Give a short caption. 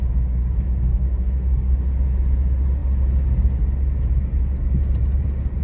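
Cabin noise of a car driving: a steady low rumble of engine and tyres.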